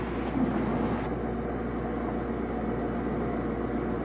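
Steady mechanical noise with a wet hiss from a water-cooled marble-cutting saw, its blade running under streams of cooling water. The higher part of the hiss drops away about a second in.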